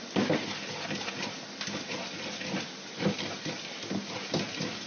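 Wooden pestle grinding and mashing vegetables in a ridged earthenware grinding bowl: irregular rubbing and scraping with a few short knocks, the loudest about half a second in and again just past three seconds.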